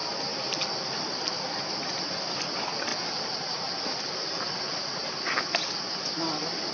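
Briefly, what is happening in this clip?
Steady high-pitched drone of insects, with a few faint soft clicks and rustles scattered through it.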